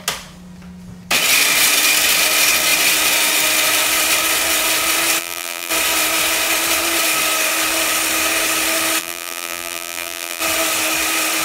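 Countertop electric blender switched on about a second in, running steadily with a motor whine as it purées a wet spice paste, then cutting off just before the end. A sharp click comes just before it starts.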